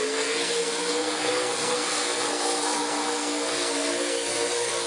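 Pickup truck's engine held at high revs as it drives through a mud pit, its pitch fairly steady, with the wheels spinning and throwing mud.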